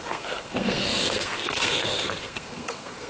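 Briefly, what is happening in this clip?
Thin clear plastic clamshell container being handled and pried at to open it: the plastic crackles and clicks irregularly.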